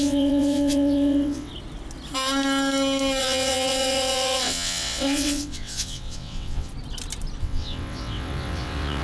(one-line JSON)
{"title": "Chef Lieu, Aillon-le-Jeune, France - Robinet", "date": "2015-07-07 18:00:00", "description": "Jour de canicule à Aillon-le-jeune le goudron de la route est fondu. Bruits de robinet du bassin public.", "latitude": "45.62", "longitude": "6.08", "altitude": "898", "timezone": "Europe/Paris"}